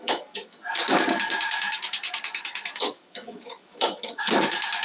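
TGC gas hob's electric igniter clicking rapidly, about a dozen clicks a second, as the burner under a frying pan is being lit. There are two tries: one of about two seconds, then another starting near the end.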